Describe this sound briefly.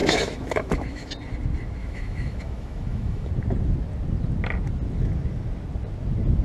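Shirt fabric rubbing and brushing against a body-worn camera's microphone, over a steady low rumble.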